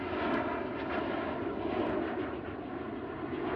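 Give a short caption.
Boeing 777 jet engines at takeoff and climb power: a steady, even rush of engine noise.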